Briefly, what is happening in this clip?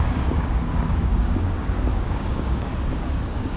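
Street ambience of car traffic driving past on a city street, mixed with a steady low wind rumble on the microphone.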